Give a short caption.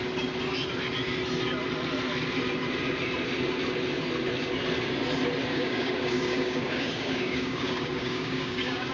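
Case IH 1620 Axial-Flow combine running while harvesting corn, its corn header taking in the rows: a loud, steady machine drone with a constant-pitch hum under it.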